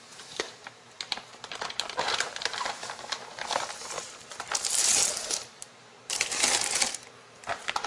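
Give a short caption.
Granulated sugar poured from a plastic bag into plastic jars of sliced quince, the bag crinkling and the sugar hissing in two longer stretches.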